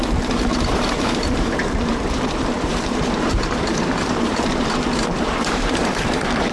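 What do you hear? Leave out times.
Mountain bike riding down a rough dirt trail, heard from a camera mounted on the rider.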